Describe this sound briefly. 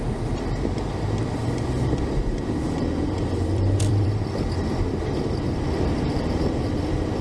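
Steady engine and tyre rumble inside a car's cabin while driving, picked up by the dashcam's own microphone. A few light clicks are scattered through.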